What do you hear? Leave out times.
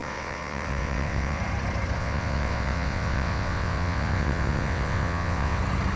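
Diesel engine of a JCB 3DX backhoe loader running as it works in shallow water, its note steady with a few shifts in pitch.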